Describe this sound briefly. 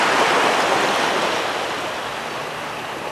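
Small waves of an incoming tide washing onto a sandy beach.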